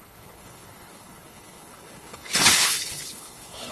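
Ice water sloshing in a plastic tub as it is lifted, one short splashing burst about two and a half seconds in.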